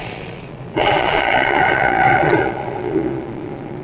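A man's slow, deep breath, heard as one long airy breath that starts about a second in, lasts about two seconds and fades out.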